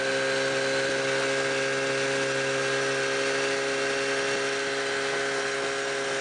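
Boat's outboard motor running at a steady speed, a constant even hum with a whine, over a rushing hiss.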